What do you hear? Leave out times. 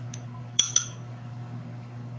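A metal utensil clinking and tapping against a bowl and dish in a few scattered strikes.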